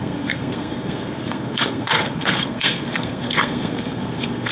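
A deck of tarot cards being shuffled by hand: a string of short, crisp card clicks and slaps, a few a second, starting about one and a half seconds in.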